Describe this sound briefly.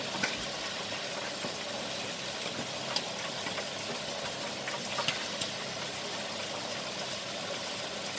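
Stir-fry sizzling steadily in a wok, with scattered clicks and scrapes of a spatula and spoon against the wok and plate as the food is dished out.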